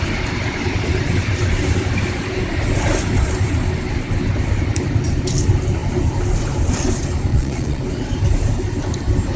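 Airliner cabin noise while taxiing after landing: a steady low rumble of the engines and the aircraft rolling, with a few faint ticks.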